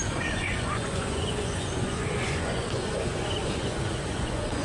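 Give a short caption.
Village outdoor ambience: a rooster crowing and small birds calling at intervals over a steady faint hum.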